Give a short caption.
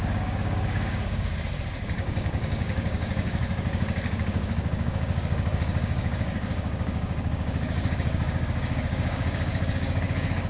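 Auto rickshaw's small engine running steadily, heard from inside the open passenger cab.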